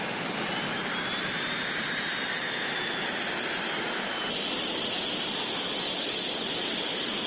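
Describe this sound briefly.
Fighter jet engines (F-16 and F-15) running as the jets taxi: a steady rushing noise topped by a high turbine whine that slowly rises and falls in pitch. The sound changes abruptly several times as shots change.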